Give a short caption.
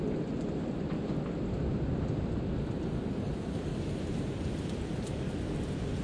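Steady low rumbling noise of strong wind buffeting the microphone on the seashore.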